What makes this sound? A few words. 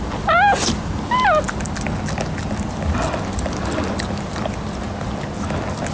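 puppy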